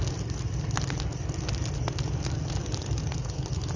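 Large pile of rice straw burning fiercely, giving scattered sharp crackles over a steady low rumble.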